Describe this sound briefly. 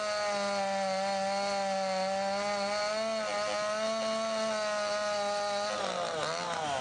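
Two-stroke gas chainsaw running while carving a log.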